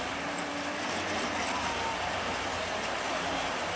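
Heavy diesel cargo trucks' engines running steadily as the trucks move slowly around a hairpin bend, with even engine and road noise.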